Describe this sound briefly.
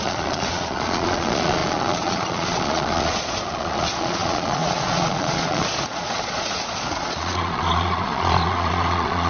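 Diesel farm tractor engines running and idling.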